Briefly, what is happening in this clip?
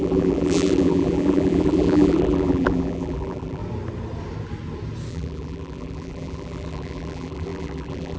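A motor vehicle's engine running.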